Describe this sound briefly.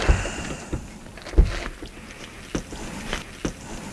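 Handling of papers and a folder on a wooden table: scattered soft clicks and knocks with light rustling.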